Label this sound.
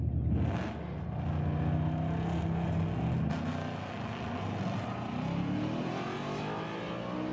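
race car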